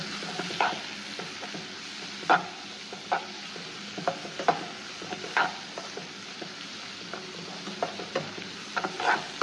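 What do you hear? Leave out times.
Onions and tomatoes frying in oil in a pan make a steady sizzle.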